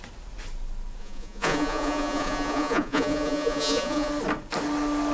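Honeywell PX940 label printer's feed motor running in three steady runs with short pauses between, starting about one and a half seconds in. It is driving the calibration card through the print path during verifier calibration.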